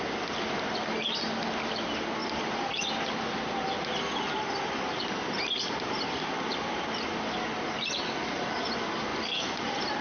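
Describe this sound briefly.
Birds chirping.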